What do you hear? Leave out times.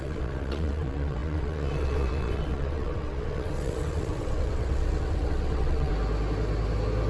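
Scania N230UD double-decker bus's five-cylinder diesel engine running as the bus drives, a steady low rumble heard from inside the upper deck.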